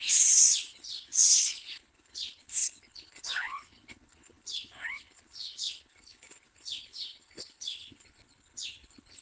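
Common myna nestlings begging at the nest: a run of short, raspy, hissing calls, the two loudest about half a second and a second in, then softer ones repeating about every half second. Two brief falling notes come around three and a half and four and a half seconds in.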